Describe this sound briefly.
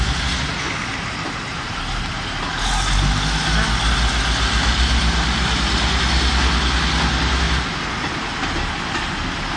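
Diesel railcar train pulling out, its underfloor engines throbbing in surges as the throttle opens: two short bursts.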